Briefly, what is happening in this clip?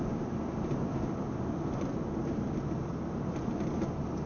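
Steady road and engine noise inside a small truck's cab cruising at highway speed, about 95 km/h, with a constant low hum and a few faint ticks.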